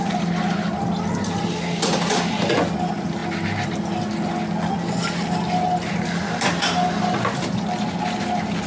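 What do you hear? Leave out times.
Kitchen tap running steadily into a sink.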